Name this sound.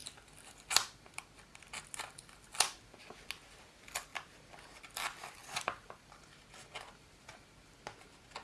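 tape handling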